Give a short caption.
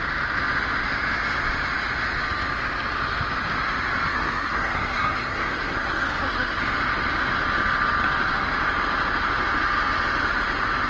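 Model train running along its track, a steady whirring hiss.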